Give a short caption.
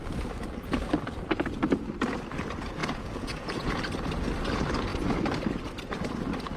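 Dirt bike riding along a rough dirt singletrack, its engine running under heavy wind buffeting on the microphone, with small knocks and rattles from the bike over the ground.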